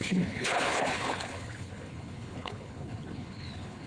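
Water splashing and sloshing in a few short bursts in the first second and a half.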